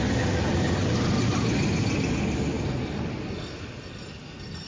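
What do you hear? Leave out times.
A Pakistan Railways GU20 (GE U20C) diesel-electric locomotive pulling a passenger train slowly past on arrival, its engine rumble loud as it goes by close.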